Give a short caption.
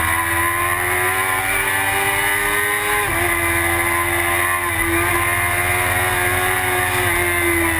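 Onboard sound of a BMW sportbike's engine at speed: its pitch falls and rises smoothly through the corners.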